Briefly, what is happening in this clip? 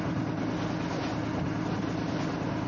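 Small open boat's engine running steadily under way, a constant low hum, mixed with the rushing and splashing of water along the hull.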